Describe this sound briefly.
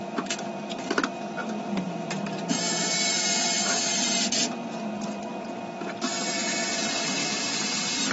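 Small clicks and taps of 3D-printed PLA parts and small machine screws being handled and fastened.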